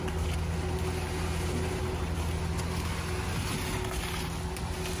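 Concrete pump's engine running steadily with a constant low hum while it pumps concrete through the hose.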